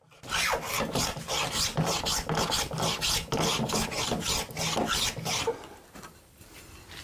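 Bronze-bodied hand plane cutting a chamfer along a walnut edge in quick repeated strokes, about three a second, each a short scraping shave of wood. The strokes begin about half a second in and stop about five and a half seconds in.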